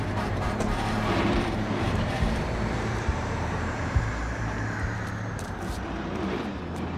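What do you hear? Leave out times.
Road traffic: cars and trucks passing.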